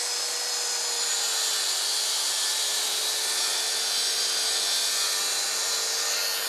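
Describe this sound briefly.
Bosch track saw spinning up and ripping a long straight cut through an MDF sheet along its guide rail, running steadily under load.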